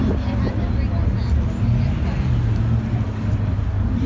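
Outdoor car-show ambience: indistinct voices of people milling around over a steady low rumble.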